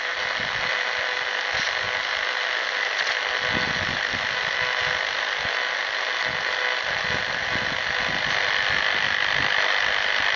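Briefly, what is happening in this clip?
Static hiss from a Sangean ATS 505 shortwave radio's speaker as it is tuned up through frequencies with no station on them, with faint steady whistles in the noise. A few faint clicks come from the tuning buttons.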